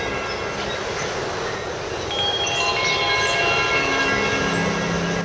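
Soft chime tones at several pitches, each ringing on for about a second and overlapping one another, with a few faint high bird chirps.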